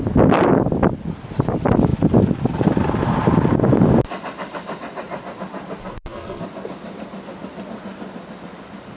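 Wind buffeting the microphone on the open top deck of a moving bus, with the bus engine running underneath in uneven gusts. A little under halfway through it cuts off abruptly, replaced by a steady, even background noise.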